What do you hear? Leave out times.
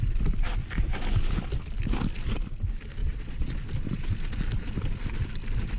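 Mountain bike rolling down a rocky dirt trail: tyres crunching over stones, with constant rattling and clattering knocks from the bike and low rumble on the helmet-camera microphone.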